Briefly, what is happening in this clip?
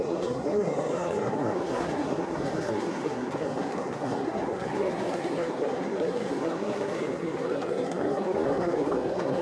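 Hurricane Odile's wind heard from inside a boat's cabin.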